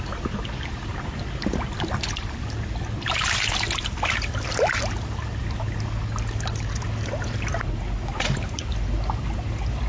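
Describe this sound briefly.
Shallow stream water trickling steadily, under a low rumble. A few short sharp noises break in.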